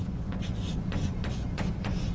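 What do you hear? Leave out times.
Chalk writing on a blackboard: a quick run of short taps and scratches as symbols are written.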